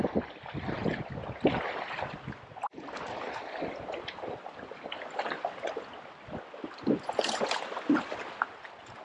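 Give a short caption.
Wind-driven waves lapping and slapping irregularly against an aluminum bass boat's hull, with wind.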